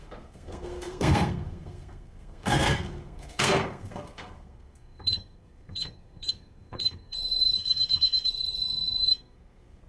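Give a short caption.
Security alarm keypad beeping: four short high key-press beeps.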